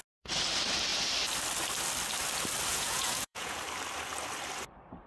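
Heavy rain pouring onto a road, a steady hiss that is brightest in the first second; about three and a half seconds in it cuts to muddy floodwater rushing over rocks, and near the end to a quieter, duller rush of water.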